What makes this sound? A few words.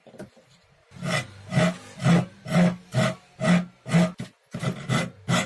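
file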